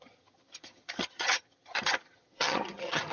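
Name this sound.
scrap metal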